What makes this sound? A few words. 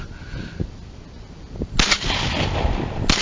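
shotgun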